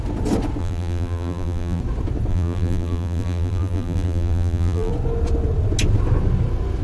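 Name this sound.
rumble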